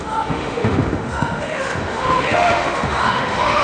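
Several voices shouting and calling out around a cage fight, getting louder and busier about halfway through, over a few dull thuds of strikes and footwork on the mat.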